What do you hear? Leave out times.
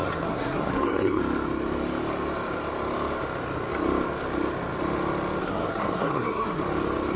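Off-road vehicle engine running steadily while riding, with small rises and falls as the throttle changes.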